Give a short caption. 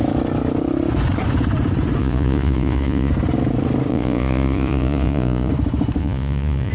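Voge 300 Rally's single-cylinder engine running steadily at low speed, with an even pulsing beat, as the motorcycle idles and rolls slowly forward.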